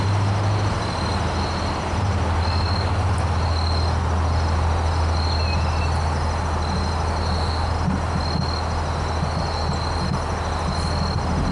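Insects chirping: one sounds a short high chirp about every two-thirds of a second, with a fainter, higher, continuous trill behind it, over a steady low hum. A few soft clicks come in the second half.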